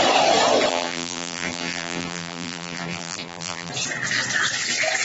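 A thin stream of water pouring and splashing onto plastic drill housing parts lying in a shallow plastic tray of water. The splashing is louder at first, eases off in the middle and picks up again about three and a half seconds in.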